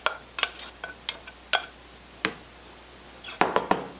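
A nylon slotted spatula knocking and scraping against a ceramic bowl as cooked beans are scraped out into a pot of chili: a string of sharp clinks, with a louder cluster of knocks near the end.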